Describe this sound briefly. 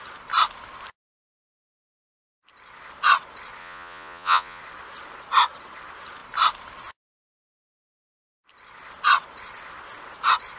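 Egyptian goose calling.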